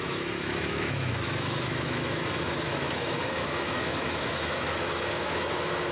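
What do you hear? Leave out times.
Maxxi Bimo 102 crawler combine harvester's diesel engine running steadily as the machine drives across the rice field.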